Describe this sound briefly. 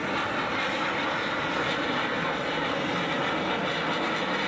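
Jet noise from a Boeing F/A-18 Super Hornet's twin General Electric F414 engines as it flies overhead in a display: a loud, steady rushing sound.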